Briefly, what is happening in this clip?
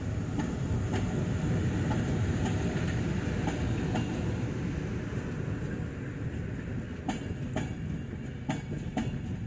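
Passenger train hauled by an EP09 electric locomotive passing close by, with a steady rumble of wheels on rail.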